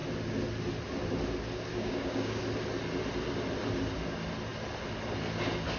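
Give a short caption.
MBTA commuter rail train running along the track, heard from on board: a steady rumble with a low hum.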